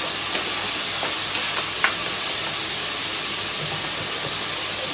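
Steady faint hiss with a few soft clicks, the sharpest about two seconds in, as a spoon knocks against a mayonnaise jar and a glass mixing bowl.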